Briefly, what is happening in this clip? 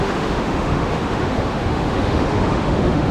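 Steady wind buffeting the microphone over the wash of ocean surf.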